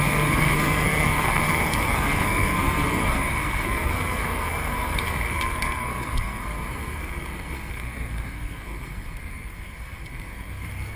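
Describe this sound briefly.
Ford V8 engine of a Cobra, heard from the open cockpit while the car is driven hard uphill. The engine note climbs in pitch and drops back at each of several gear changes.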